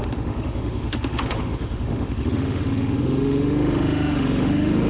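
Kawasaki Brute Force 750 ATV's V-twin engine running, with a few sharp clicks in the first two seconds. About two and a half seconds in the engine picks up revs and holds a higher pitch as the quad moves off.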